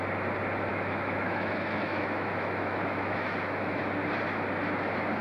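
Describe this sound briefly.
British Rail Class 47 diesel locomotive running in along a platform, its engine giving a steady low hum under an even rumble.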